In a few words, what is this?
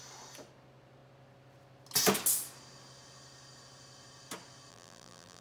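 filling machine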